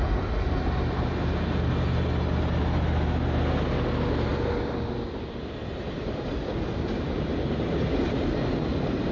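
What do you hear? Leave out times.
A train passing close by.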